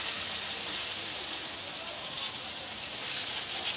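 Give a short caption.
Egg and onion batter frying in oil on a flat iron tawa, a steady sizzling hiss with small crackles.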